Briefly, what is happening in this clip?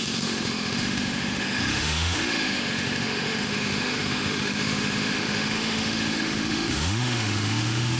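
Two-stroke chainsaw running.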